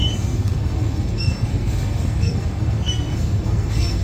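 Steady low hum of a convenience store's background machinery, with a faint short high beep about once a second.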